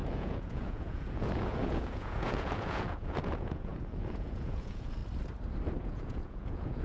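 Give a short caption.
Wind buffeting a helmet-mounted GoPro's microphone as a mountain bike descends a dirt trail at speed, mixed with the rumble of tyres on loose, freshly cut dirt and frequent short rattles and knocks from the bike over bumps.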